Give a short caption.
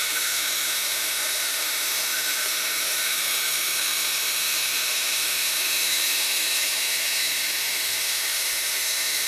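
Original Kohler ballcock fill valve refilling a 1988 Kohler Highline toilet tank after a flush.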